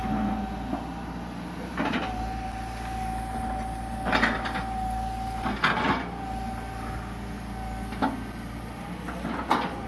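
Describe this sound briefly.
Hitachi EX120 long-arm excavator running steadily, its diesel engine humming under a steady whining tone that comes and goes as the hydraulics work. Repeated sharp knocks and clanks sound from the bucket as it digs and tears through banana plants.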